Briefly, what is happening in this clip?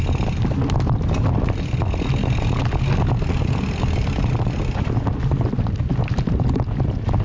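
Mountain bike ridden along a rooty dirt trail: the knobby tyres rumble over the ground and the bike rattles and clicks over bumps, with wind rushing on the camera microphone. A higher buzz comes and goes several times along the way.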